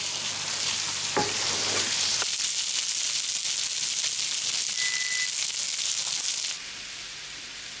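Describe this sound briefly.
Chicken pieces sizzling in a thick spiced sauce in a frying pan, the sauce reducing as it is stirred with a wooden spatula.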